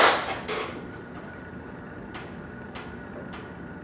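A sharp hand slap of a high five just after the start, ringing briefly in the room, followed by a softer second slap; a few faint clicks come later.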